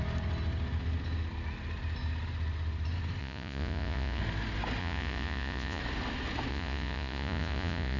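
Yamaha Ténéré 700's parallel-twin engine running steadily as the motorcycle rides along a gravel road, with wind noise over it; the engine note changes about three and a half seconds in.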